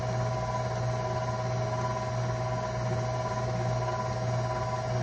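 Electric mixer running steadily at one speed, its whisk attachment creaming butter and sugar together.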